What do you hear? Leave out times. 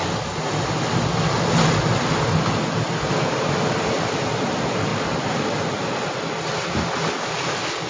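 Sea surf washing against shoreline rocks, with wind buffeting the microphone.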